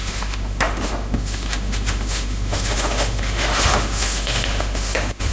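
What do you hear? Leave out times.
Sketchbook pages being handled and turned: paper rustling with scattered light clicks and taps, over a low steady hum.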